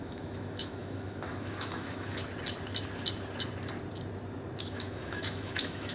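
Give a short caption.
Wire balloon whisk beating icing sugar into chocolate batter in a stainless steel bowl. Its wires clink and scrape against the metal bowl in quick, irregular strokes, over a steady low hum.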